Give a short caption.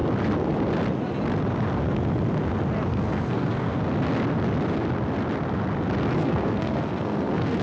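Steady, loud rush of wind buffeting the microphone on a vehicle moving along a road, with the vehicle's running noise mixed in.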